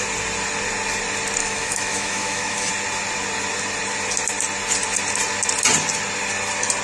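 A steady machine hum, with a cluster of sharp clicks and knocks about four to five and a half seconds in.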